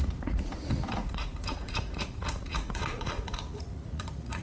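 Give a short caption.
Small Phillips screwdriver unscrewing a screw in the base of a Blue Yeti microphone: irregular light clicks and ticks as the driver turns and hands shift on the metal body.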